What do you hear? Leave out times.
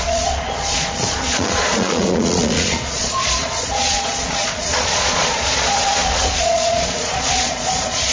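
Plastic grocery bags rustling and crinkling as they are handled, in an irregular crackle that runs throughout.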